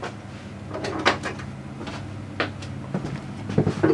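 A few faint, scattered knocks and clicks, typical of a cupboard or drawer being handled off-camera, over a steady low hum.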